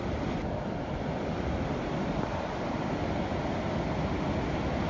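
Steady rush of ocean surf breaking and washing below, with wind on the microphone, growing a little louder toward the end.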